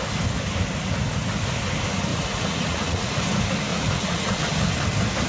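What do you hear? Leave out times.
Case IH Axial-Flow 9240 combine harvester at work cutting grain: engine and threshing machinery running with a steady heavy rumble that grows louder as the machine comes close. A faint thin high whine comes in over the rumble in the later part.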